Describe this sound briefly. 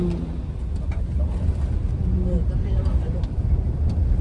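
A car driving along a road.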